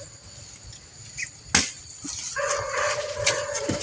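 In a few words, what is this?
monkey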